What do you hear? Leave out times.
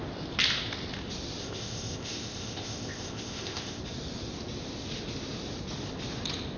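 Aerosol spray paint can hissing in short repeated bursts.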